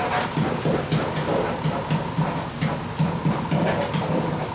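Pen tapping and rubbing on an interactive whiteboard as letters are written by hand: a string of light, irregular ticks, about two or three a second.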